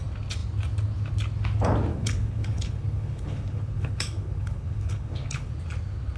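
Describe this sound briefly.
A metal spoon clinking now and then against a small glass bowl as someone eats, in short, irregular clinks, with soft chewing between them.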